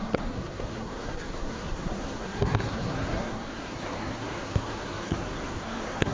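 Ocean surf washing onto the beach, with wind buffeting the microphone and scattered short pops.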